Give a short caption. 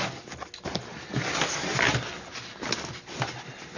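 Zipper on a black nylon bag pouch being worked, with the fabric rustling as hands handle the pouch: a series of short rasping pulls.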